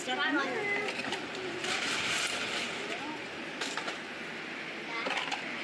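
River gravel tipped and spread across mesh sifting screens, the stones rattling and clinking, with a rush of pouring about two seconds in and sharp clicks of stones near four and five seconds. Children's voices are heard briefly.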